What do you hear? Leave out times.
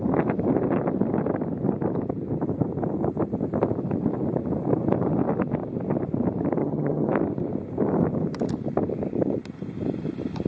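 Wind buffeting the microphone: a dense, uneven rumble of gusts that never settles.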